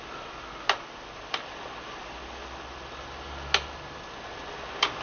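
Electric kettle's power switch clicked four times as it is flicked on and off to keep foaming wort near the boil from boiling over before the hot break. A low rumble of the heating kettle swells between the second and third clicks.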